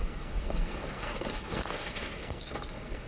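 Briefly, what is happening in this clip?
A knife blade shaving green strawberry guava wood: a few sharp, irregular scraping strokes over a low wind rumble on the microphone.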